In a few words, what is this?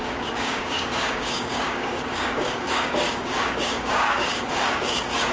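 scraper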